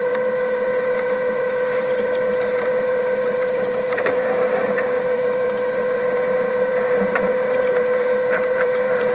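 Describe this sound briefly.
A steady high-pitched hum with overtones, with a few sharp clicks and knocks of sailboat rigging hardware as the jib is lowered.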